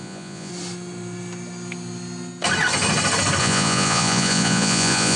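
Small piston-engine helicopter heard from inside its cabin as it starts up: a quieter steady hum, then about two and a half seconds in the engine and rotor noise comes in suddenly and loud, building steadily.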